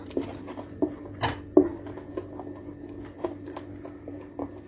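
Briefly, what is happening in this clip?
Wooden spoon stirring a thick, lumpy soap mixture in a stainless steel pot, knocking and scraping against the pot's sides in irregular soft taps, over a faint steady hum.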